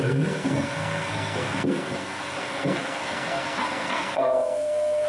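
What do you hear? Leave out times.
Amplified live-stage noise between songs.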